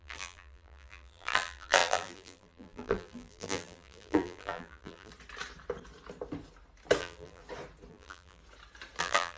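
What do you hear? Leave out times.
Packing tape pulled off a handheld tape dispenser in short rips, about a dozen times, and cut against the dispenser's teeth while cardboard boxes are taped shut.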